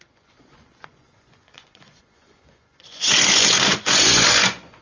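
Makita XDT14 brushless impact driver on full speed hammering a blue concrete screw into a concrete block: a loud, rapid impacting rattle starting about three seconds in, lasting just under a second, then after a very short break a second burst of just over half a second.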